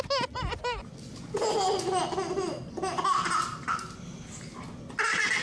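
A baby laughing in several bursts, with short pauses between them.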